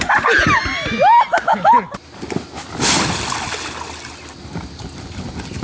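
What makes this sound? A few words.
voices, water splash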